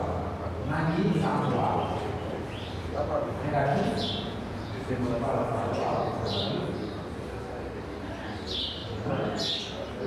Saint Louis, Senegal - Wolof Language Class
Ambient recording of a Wolof language class at Waaw Centre for Art and Design. Recorded on a Zoom H4 recorder.